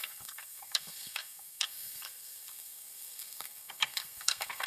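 Irregular light metallic clicks and ticks of a scooter's front axle shaft being twisted and pushed through the front wheel hub and fork, with a quicker run of clicks near the end.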